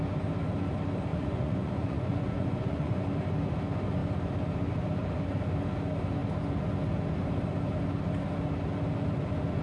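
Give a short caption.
Scania OmniCity bus engine and drivetrain running steadily under way, heard from inside the rear of the saloon.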